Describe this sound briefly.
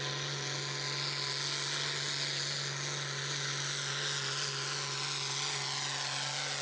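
Ford farm tractor's diesel engine running flat out under load while pulling a weight-transfer sled, with black smoke from the stack.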